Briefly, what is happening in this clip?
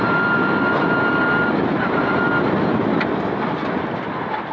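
Mitsubishi Lancer Evo X rally car heard from inside the cabin at full speed on a stage.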